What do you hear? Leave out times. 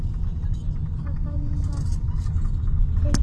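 Steady low road and engine rumble heard from inside a moving vehicle crossing a bridge.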